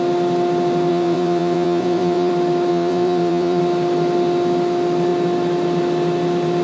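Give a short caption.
A loud, steady machine roar with a constant low hum tone over a wide hiss. It starts and stops abruptly and drowns out any speech completely.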